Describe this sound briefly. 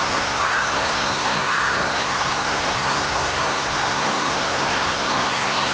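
Steady rain, an even dense hiss.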